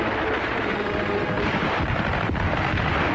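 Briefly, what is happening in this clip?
Din of battle.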